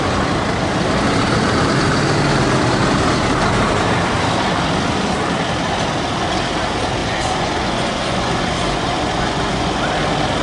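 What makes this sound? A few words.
truck engine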